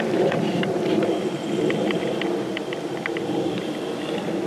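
Footsteps and rustling of grass and brush as someone moves quickly over forest ground, with scattered short sharp clicks. A faint thin high tone holds steady in the background from about a second in until near the end.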